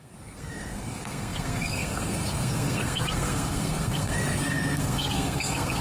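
Outdoor ambience fading in: many short bird chirps and whistles over a steady high insect drone and a low steady hum, with one sharp click about a second in.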